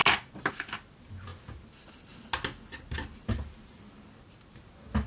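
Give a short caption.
Hands fetching and handling craft supplies, making a scattered series of sharp clicks and light knocks, about half a dozen.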